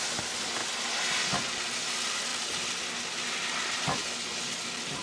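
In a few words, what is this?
frying pan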